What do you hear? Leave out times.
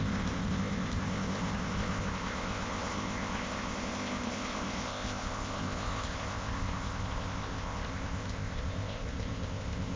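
The eight-cylinder International diesel engine of a 1977 International 1750 dump truck runs steadily at low revs while the truck drives slowly.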